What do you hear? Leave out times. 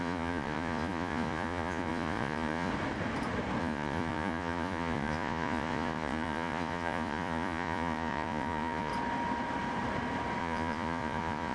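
Hankyu 8000 series electric train, with Toshiba GTO-inverter drive, running steadily as a limited express. Continuous rolling noise of wheels on rail carries a steady high whine throughout.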